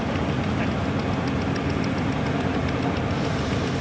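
Dechentreiter threshing machine running at a steady hum while sheaves of grain are fed into it, with faint high ticking over the top.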